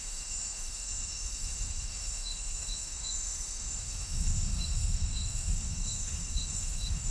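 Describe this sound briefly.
Dense night-time insect chorus.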